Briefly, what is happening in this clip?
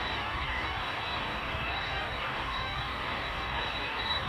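Boeing 767-300 airliner's twin jet engines running steadily at low power on the ground, a continuous rumble and hiss with a thin high whine.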